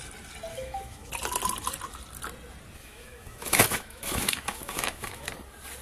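Water pouring from a plastic bottle into a plastic shaker cup, with short rising tones as it fills, then the loud crinkling of a foil-lined MuscleBlaze protein-powder pouch being opened and handled, loudest about three and a half seconds in.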